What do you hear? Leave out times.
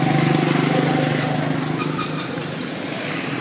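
A motor vehicle engine passing by.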